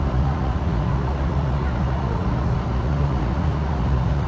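Tour boat's engine droning steadily with a low hum, heard from on board along with water and wind noise.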